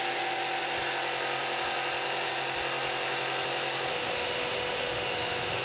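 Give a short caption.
RYOBI cordless jigsaw with a fine-toothed dual-cut blade sawing through a plywood board: a loud, steady motor and blade sound that starts at once and runs without a break, a slow, smooth cut.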